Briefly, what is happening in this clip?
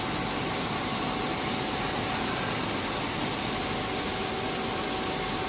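Steady hum and hiss of running machinery on an enamelled flat copper wire production line.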